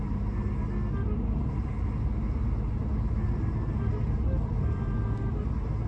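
A car driving at speed, its road and engine noise heard from inside the cabin as a steady, loud rumble. It cuts off abruptly near the end.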